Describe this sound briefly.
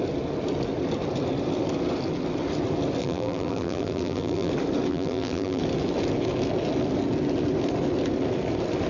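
Model railway goods wagons rolling along the track, heard from on board the train.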